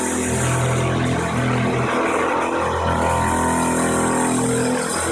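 CNC mini mill with stepper-driven axes cutting a round hole in a metal plate with an end mill: a steady machine hum from the spindle and steppers, with tones that shift every second or so as the axes move around the circle. There appears to be some chatter right as the X-axis reverses.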